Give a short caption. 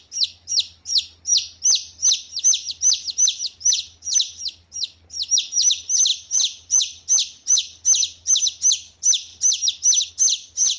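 Junglefowl chick peeping loudly and rapidly.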